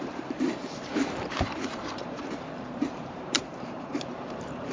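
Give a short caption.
A handheld work light being handled, with faint rustles and small knocks over a steady background hiss.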